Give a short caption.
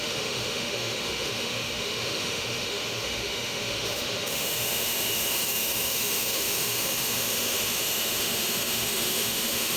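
An electric power tool's motor running steadily.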